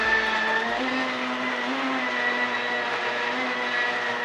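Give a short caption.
Vitamix Ascent A3500 blender motor running at high speed with the 48-ounce AER disc container, muddling lemon and lime slices with ice in water.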